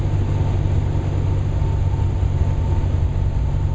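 Cessna 172's piston engine and propeller droning steadily, heard from inside the cabin, with a faint steady whine above the low drone.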